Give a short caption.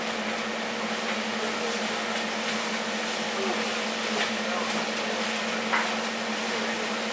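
Steady low mechanical hum with an even hiss, as of aquarium equipment running, with a couple of faint clicks.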